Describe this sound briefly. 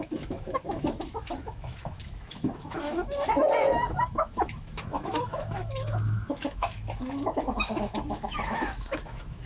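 Flock of hens clucking while feeding.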